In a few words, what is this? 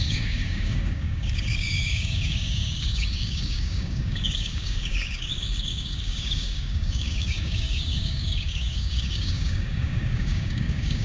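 go-kart tyres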